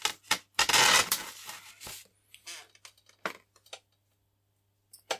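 Clear Tesa adhesive tape pulled off the roll in one loud rip about a second in, followed by a few scattered small clicks and taps of handling.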